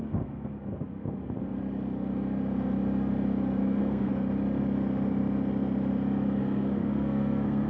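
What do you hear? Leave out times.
Snowmobile engine running steadily under way.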